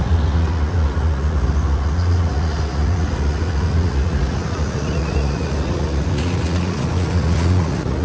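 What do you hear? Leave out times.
Street traffic: a steady rumble of vehicle engines running close by, its low hum shifting as vehicles come and go.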